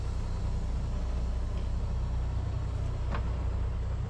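Semi truck's diesel engine running, a steady low rumble heard from inside the cab as the truck pulls out, with one brief faint click about three seconds in.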